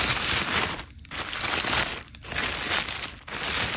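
Tissue paper crinkling and rustling as a gift is pulled out of its wrapping by hand, in several handfuls with three brief pauses.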